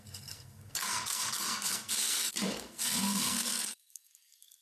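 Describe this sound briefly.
Hand tools clicking and scraping on a motorcycle swing arm as the chain slider is pried off.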